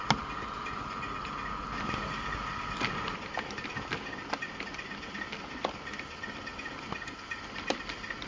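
Model train running on its layout: a DCC sound decoder plays diesel engine sound through the locomotive's small speaker as a steady tone that stops about three seconds in, while the wheels click irregularly over the rail joints.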